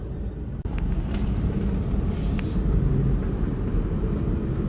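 Steady low rumble of vehicle engines heard from inside a car, with a short hiss about two seconds in.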